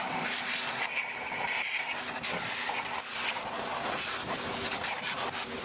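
Master Blaster car air dryer blowing air through its hose nozzle onto a wet wheel and tire: a loud, steady rush of air over a motor hum, drying the wheel. The rush shifts as the nozzle is moved around the spokes.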